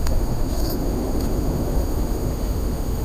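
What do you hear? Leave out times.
Soft lip clicks of a man drawing on a cigarillo.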